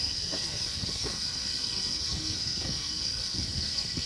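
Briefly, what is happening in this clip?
Passenger coaches of a departing steam train rolling slowly past: a steady rumble of wheels on the rails with a steady high hiss over it.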